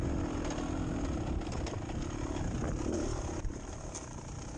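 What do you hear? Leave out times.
Beta Xtrainer two-stroke dirt bike engine running under way on trail.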